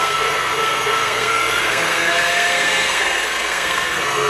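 KitchenAid stand mixer running at speed with its wire whisk, whipping thick non-dairy whipped topping in the steel bowl: a steady motor whine that rises a little in pitch about two seconds in and falls away near the end as the mixer slows.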